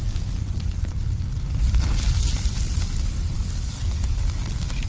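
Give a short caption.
Open wood fire crackling and tandoori-marinated chicken legs sizzling as they roast over the flames: a steady hiss with scattered sharp pops and a low rumble underneath.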